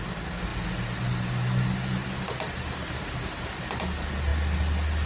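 Computer mouse clicked in two quick double clicks, about a second and a half apart, over near silence with a faint low hum.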